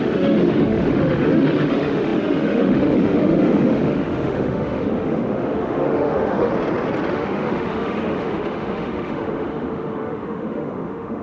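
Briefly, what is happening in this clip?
LMS Jubilee class steam locomotive working hard with a rapid, loud exhaust beat, its carriages' wheels clattering over the rails.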